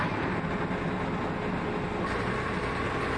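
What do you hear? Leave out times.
Hydraulic press for compressed sawdust core plugs running, a steady mechanical noise that changes in steps several times as the press moves through its cycle and opens.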